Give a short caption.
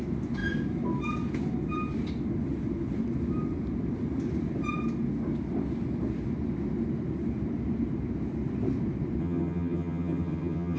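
Steady low rumble of a London Overground electric passenger train running along the line, heard from inside the carriage.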